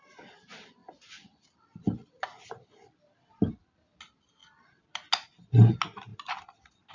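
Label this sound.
router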